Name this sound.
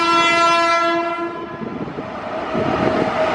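freight train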